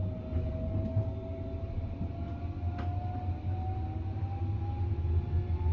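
Stuttgart U2 Stadtbahn light-rail train running through a tunnel, heard from inside the front car: a steady low rumble of wheels on rails, with an electric whine rising slowly and evenly in pitch as the train gathers speed.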